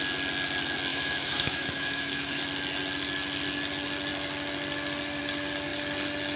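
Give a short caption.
Wood thickness planer running steadily with a constant hum and whine as it planes a red meranti board.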